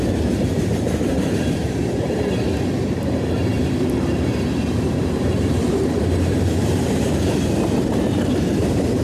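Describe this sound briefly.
Freight cars of a Union Pacific manifest train rolling past close by: lumber flatcars, tank cars and covered hoppers, their steel wheels running on the rails in a loud, steady rumble.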